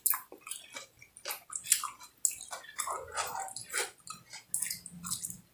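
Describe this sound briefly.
Close-miked chewing and wet mouth sounds of a person eating saucy chilli chicken and fried rice by hand: irregular soft smacks and clicks, faint throughout.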